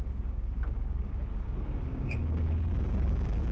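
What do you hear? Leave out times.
GAZ-67's four-cylinder flathead engine running under way, heard from inside the open jeep.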